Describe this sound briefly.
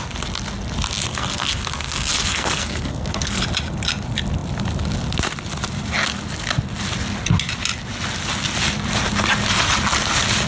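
Plastic bubble wrap crinkling and crackling as it is pulled open and peeled away by hand, with many sharp crackles scattered throughout.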